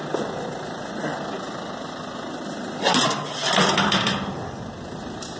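Tractor engine running steadily at a low idle while it positions a grain auger. About three seconds in come a few loud knocks and rattles.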